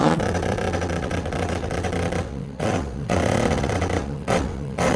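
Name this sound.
motorcycle engine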